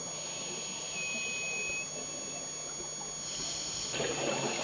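Steady underwater hiss and low rumble from a camera filming at depth, with a rush of a scuba diver's exhaust bubbles starting about three and a half seconds in and lasting about a second.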